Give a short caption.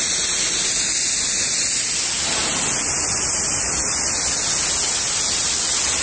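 Pressure washer's water jet hitting the side of a truck cab, a steady hiss of spray as the soap foam is rinsed off.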